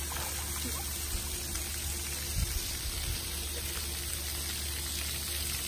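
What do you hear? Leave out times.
Steady spray and splashing of splash-pad water jets and fountains.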